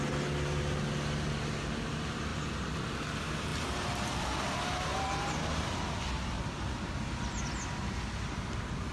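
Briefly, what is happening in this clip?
Street traffic.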